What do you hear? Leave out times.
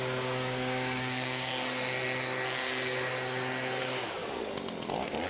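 Handheld gas leaf blower engine running at steady high throttle.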